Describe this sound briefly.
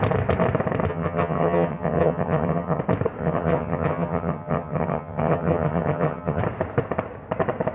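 Fireworks display.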